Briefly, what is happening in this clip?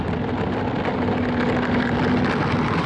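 12-volt Fisher-Price Power Wheels Barbie quad's electric drive motor and gearbox running as it is ridden, a steady whirring drone under a loud noisy rush.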